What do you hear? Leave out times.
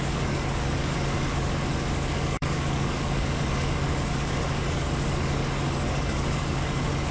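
Helicopter in flight: a loud, steady drone of rotor and turbine with a strong low hum, unchanging throughout.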